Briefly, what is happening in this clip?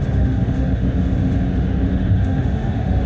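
A bus in motion, heard from on board.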